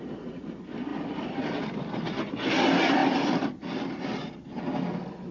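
Two-man bobsled running down the ice track, its steel runners giving a rushing rumble that builds, is loudest about two and a half seconds in, and fades away before the end.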